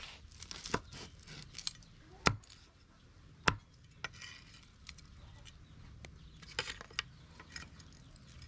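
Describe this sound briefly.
Cleaver chopping fried pork belly on a thick wooden chopping block.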